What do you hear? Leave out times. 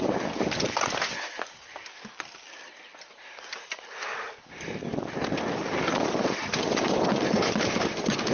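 Mountain bike riding down a rough forest dirt trail, heard from a helmet-mounted camera: tyres running over dirt, roots and rocks with a rapid clatter of knocks and rattles from the bike.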